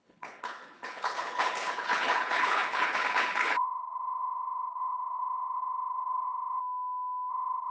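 Clapping that swells for about three seconds, then cuts off abruptly. A single steady 1 kHz line-up test tone, the kind broadcast with television colour bars, follows to the end.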